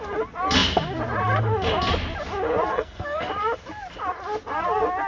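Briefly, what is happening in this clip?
Newborn puppies squealing and whimpering: many short, wavering high cries, overlapping one another almost without a break.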